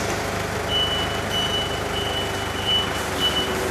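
Nissan 2-ton forklift's engine running steadily as it moves in reverse, its reverse alarm giving repeated high beeps a little under twice a second from about a second in.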